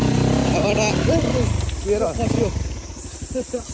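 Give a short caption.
Small dirt bike's engine running at low, steady revs while it is ridden down a rocky trail, with voices over it.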